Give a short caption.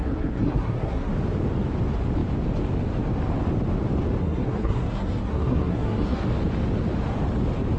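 Steady wind rush on the microphone of a camera mounted outside a moving car, mixed with the car's road noise.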